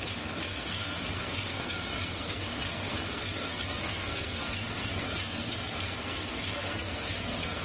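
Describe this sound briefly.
Ship's engine-room machinery running: a loud, steady low hum under a dense, fast clatter that does not let up.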